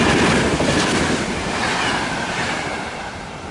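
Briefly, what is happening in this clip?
Electric-locomotive-hauled passenger train approaching and passing through a station.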